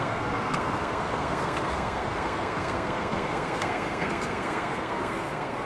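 Steady outdoor city ambience: an even rumble of distant traffic, with a few faint clicks.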